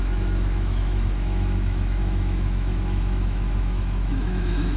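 Long-haired grey tabby cat purring steadily and low while its head is scratched.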